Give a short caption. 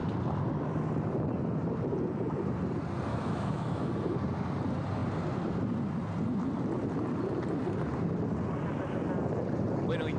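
Steady road traffic noise: cars, motorcycles and a light truck passing close by, with wind rumbling on the microphone.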